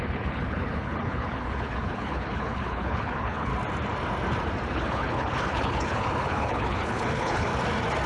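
Heavy sanitation truck approaching on a snowy street: a steady engine rumble and road noise that grow gradually louder as it nears.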